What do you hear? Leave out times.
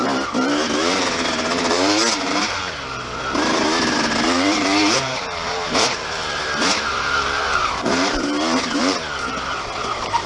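Dirt bike engine revving up and down over and over, its pitch climbing in short pulls and dropping each time the throttle is shut, with scattered knocks from the bike over rough trail.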